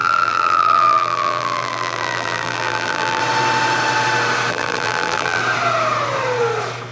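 Bridgeport Series 1 milling machine's 2 hp head running, a high, steady spindle whine from a top end freshly rebuilt with new bearings, belts and bushings in the vari-speed drive. About a second in the whine begins sliding lower in pitch as the spindle slows, then near the end it drops quickly and dies away as the spindle spins down, leaving a low steady hum.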